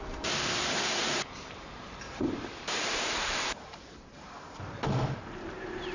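Pressure-washer spray jet hissing in two separate bursts of about a second each, with a sharp knock between them and a louder thump a little later; a steady hum follows near the end.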